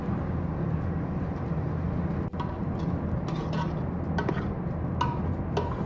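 A metal spoon stirring tomato masala in a steel cooking pot, giving a few sharp scrapes and ringing clinks against the pot in the second half, over a steady low kitchen rumble.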